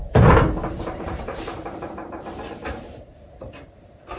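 Metal clunks from a small steel wood stove being handled: a sharp knock, then a louder clank with a short ringing tail, followed by light rattling and scraping of its parts and a few faint clicks.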